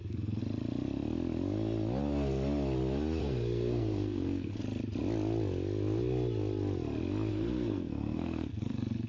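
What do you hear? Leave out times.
Pit bike engine idling steadily.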